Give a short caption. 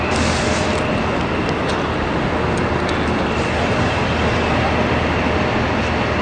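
Jet engines running steadily across the airfield.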